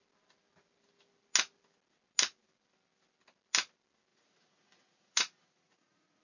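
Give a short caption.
Bostitch brad nailer firing brads along poplar trim into a plywood drawer face: about a dozen sharp shots at uneven intervals.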